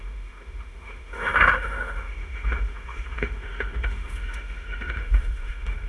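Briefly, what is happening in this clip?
Wind buffeting the microphone of a camera mounted on an RS 600 sailing dinghy, with water rushing and splashing along the hull as it sails.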